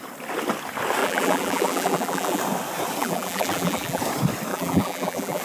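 Shallow bay water sloshing and splashing, with wind on the microphone. There are two soft, low thumps about four and four and a half seconds in.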